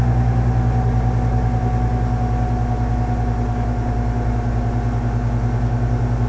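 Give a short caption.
Steady low machine hum, like a running fan or motor.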